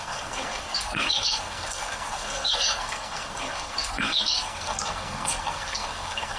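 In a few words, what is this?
hummingbird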